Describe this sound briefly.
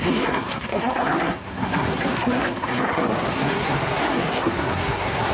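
Steel bucket of a Doosan DX55W mini excavator scraping over brick paving and digging into broken bricks and concrete rubble: continuous grinding and clattering with many sharp knocks and cracks as the debris shifts. A steady low engine hum runs underneath.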